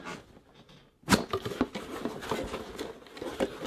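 A small cardboard mailer box being torn open by hand: a sharp snap about a second in, then a continuous crackling rustle of cardboard flaps and bubble wrap around a boxed figure.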